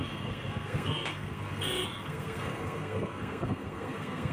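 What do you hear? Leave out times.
Riding in an auto-rickshaw in traffic: a steady engine and road rumble.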